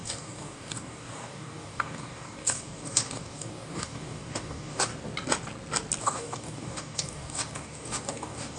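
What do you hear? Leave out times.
Close-miked chewing and mouth sounds of someone eating rice, chicken curry and a curried egg with the fingers: irregular sharp clicks and smacks scattered throughout, over a faint steady low hum and hiss.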